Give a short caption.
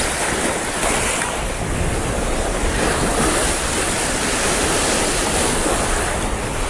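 Choppy, wind-driven lake waves splashing against the shore, with wind buffeting the microphone in a steady low rumble.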